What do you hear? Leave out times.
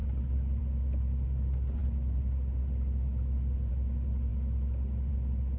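Steady low drone of a truck's engine and tyre noise heard inside the cab while cruising on the highway.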